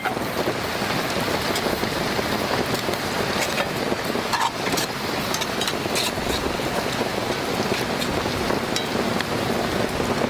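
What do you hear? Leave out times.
Potatoes, bacon and cabbage sizzling in a cast-iron skillet, with sausages frying on a pan beside it, over a wood fire, just after a splash of beer has gone into the skillet. A steady loud sizzle with scattered sharp pops and crackles.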